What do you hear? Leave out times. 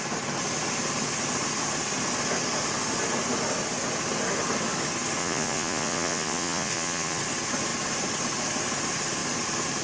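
Hiss of a chrome spray gun's compressed air over a motor running steadily underneath.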